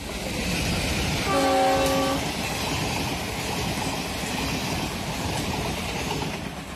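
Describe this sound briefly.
Express passenger train approaching at high speed.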